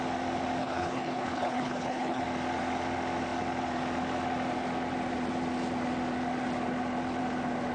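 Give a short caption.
A boat's engine running steadily under way: an unchanging drone with a couple of steady tones, over a constant rush of noise.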